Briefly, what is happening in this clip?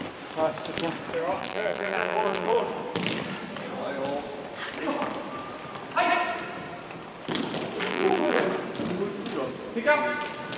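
Broomball players calling and shouting to each other across the ice.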